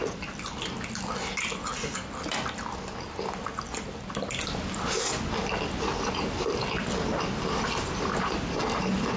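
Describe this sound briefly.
Close-up mouth sounds of eating Indomie goreng fried noodles and spicy smashed fried chicken: wet chewing, lip smacks and noodles slurped in, as a dense, irregular run of small clicks.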